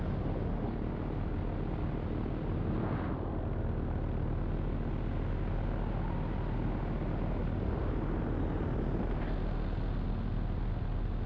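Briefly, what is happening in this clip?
Paramotor engine and propeller running steadily in flight, with a few brief rushes of wind noise.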